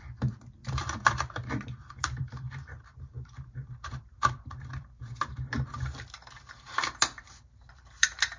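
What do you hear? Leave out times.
Irregular plastic clicks and taps as the body shell of an HO-scale model diesel locomotive is handled and pressed onto its chassis, which doesn't seat firmly.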